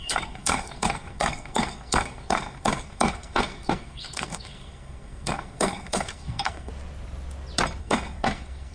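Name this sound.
knife chopping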